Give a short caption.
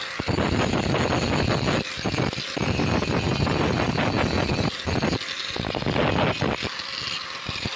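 Angle grinder's abrasive disc grinding leaf-spring steel.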